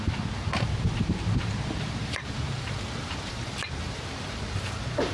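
Cleaver slicing through pineapple onto a wooden cutting board: three sharp knocks of the blade on the board about a second and a half apart, with lighter taps between.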